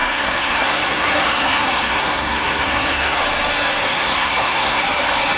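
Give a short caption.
Black & Decker heat gun running, blowing a steady rush of hot air over heat-shrink plastic film to shrink it tight around a wooden board.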